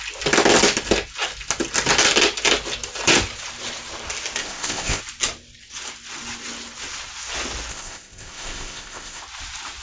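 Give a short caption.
Plastic packing wrap crinkling and rustling as it is pulled off and crumpled by hand.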